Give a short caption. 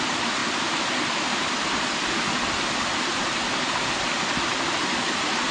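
Mountain stream rushing steadily over rocks.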